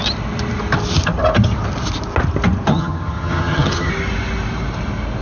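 Car tyre rolling slowly onto a round white root vegetable on concrete, with crackling and crunching under the tread and one sharp crack about two seconds in.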